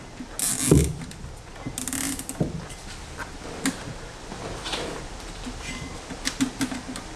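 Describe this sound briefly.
Nylon cable tie ratcheting as it is pulled tight to hang a brake caliper, in several short bursts, with clicks and knocks from the caliper being handled.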